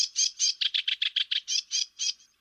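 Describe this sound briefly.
Sedge warbler singing: rapid strings of short, varied notes. A first phrase is followed, after a brief pause, by a long unbroken run.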